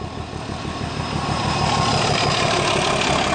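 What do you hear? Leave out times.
A ČSD class 751 diesel locomotive approaches and passes.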